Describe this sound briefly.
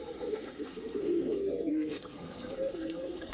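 Malwai pigeons cooing continuously in a loft, many birds overlapping.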